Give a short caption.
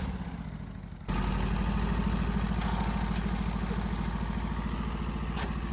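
Bare truck engine running steadily.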